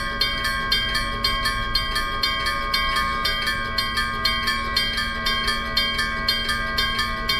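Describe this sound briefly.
Electric-bell (denshō) level crossing bell ringing with a rapid, even strike and a ringing tone, sounding its warning for an approaching train.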